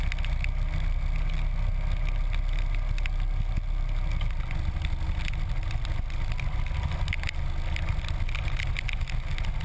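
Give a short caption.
Harley-Davidson V-twin motorcycle engine running steadily at road speed in the rain, with wind rush and a constant crackle of raindrops striking the camera case.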